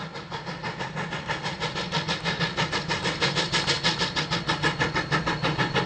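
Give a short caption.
Sierra Railway No. 3, a 4-6-0 ten-wheeler steam locomotive, working its train with a rapid, even exhaust beat that grows louder as it approaches.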